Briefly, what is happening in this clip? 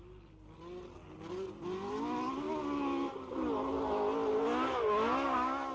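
Competition car engine in a dirt-trial run, revving hard and rising and falling in pitch with each gear change and lift.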